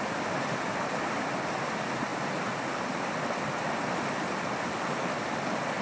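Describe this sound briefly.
Creek water rushing steadily over rocks in shallow rapids.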